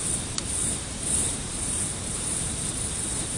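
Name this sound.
insect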